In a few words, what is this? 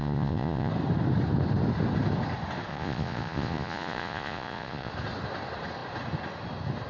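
freight train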